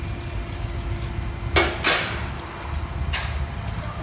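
A shop car lift's motor hums as it raises the car, then stops, followed by two sharp metallic clanks about two seconds in and a fainter one near three and a half seconds, with a steady low rumble of the shop underneath.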